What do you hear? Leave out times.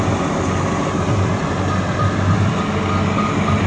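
Massey Ferguson 385 tractor's four-cylinder diesel running steadily under load while it drives a straw chopper (chamber machine) through wheat stubble. It is a constant engine drone with a steady high tone and machine noise on top.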